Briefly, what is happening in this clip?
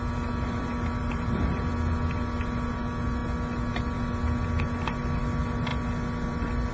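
Steady electrical hum made of several even tones, with a few faint scattered ticks.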